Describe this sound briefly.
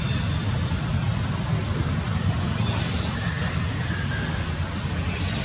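Steady outdoor background noise: a low rumble with a steady high hiss above it, unchanging throughout.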